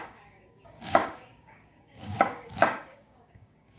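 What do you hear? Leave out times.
Kitchen knife cutting roasted corn kernels off the cob on a wooden cutting board: about six separate, unevenly spaced strokes, each ending as the blade strikes the board.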